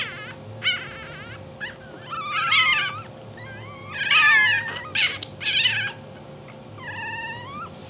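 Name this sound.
puppy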